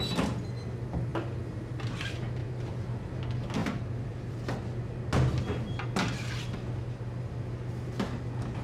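Steady low machine hum in a bakery workroom, with irregular sharp knocks and clatters about once a second, the loudest a little past halfway.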